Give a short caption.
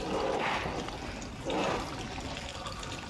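Water trickling and splashing as a small tin can on a rope is dipped into a shallow water-filled pit and hauled back up.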